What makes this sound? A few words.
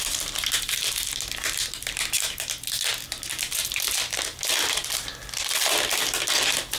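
card pack wrapper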